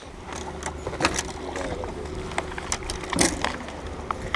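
Light, scattered clicks and knocks of a fishing rod and tackle being handled on a boat, over a low steady rumble.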